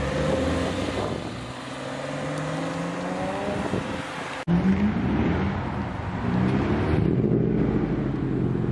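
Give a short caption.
Car engines accelerating hard.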